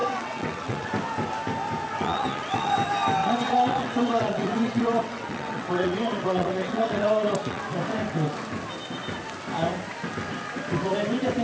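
A voice making an announcement over the stadium's public-address loudspeakers, talking continuously.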